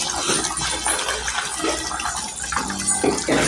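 Pot of drumstick and egg curry simmering uncovered, a steady bubbling hiss, with a few short clinks and knocks of utensils against the pan.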